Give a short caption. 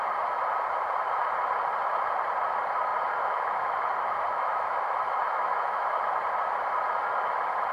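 Steady idling diesel engine sound of a Class 156 model from its DCC sound decoder, played through the model's small onboard speaker: an even, unchanging hum with no deep bass.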